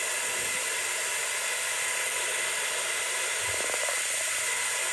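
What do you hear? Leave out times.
A steady hiss with a faint, steady high tone, broken by a few soft low thumps.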